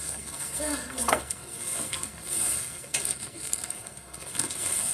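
Dinner-table handling noises: scattered light clicks and soft rustling as lettuce leaves and dishes are handled, with a brief murmur of voice about a second in.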